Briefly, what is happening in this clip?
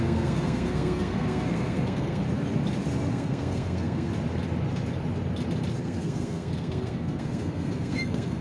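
Interior running noise of a city bus in traffic: a steady low engine and road rumble.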